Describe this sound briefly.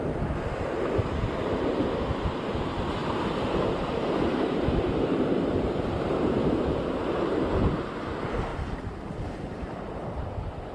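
Ocean surf washing up the sand and around the shins, swelling in two long surges with a lull between, with wind buffeting the microphone.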